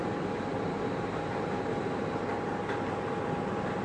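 Steady room noise: an even hiss with a faint, constant high tone running through it.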